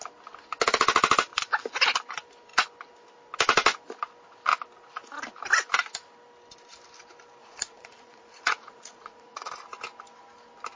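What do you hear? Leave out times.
Sharp clicks and short metallic clatters at irregular intervals from a hand rivet gun, pop rivets and a steel handle bracket being handled on a painted steel tool box lid, over a faint steady hum.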